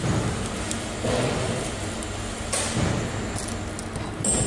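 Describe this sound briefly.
Metallic clinking and rattling of steel weld studs and ceramic ferrules around a stud welding gun on a steel plate. Several sharp metallic knocks come through it.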